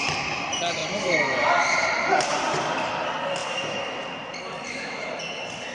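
Badminton rally: rackets striking the shuttlecock with sharp hits about two and a half and three and a half seconds in, among high squeaks of players' shoes on the court mat.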